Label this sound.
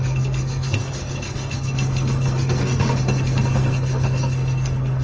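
scouring pad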